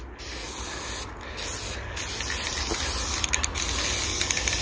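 Aerosol spray-paint can spraying: a hiss broken by a few short pauses at first, then held longer and slowly growing louder.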